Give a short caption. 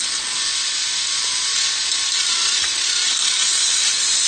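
K'nex plastic ride mechanism running: a steady high whirring hiss of plastic gears and rods turning, with scattered sharp clicks and rattles.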